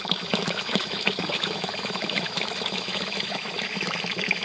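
Water pouring out of a pipe and splashing into a shallow pool in an irrigation ditch: a steady rushing trickle.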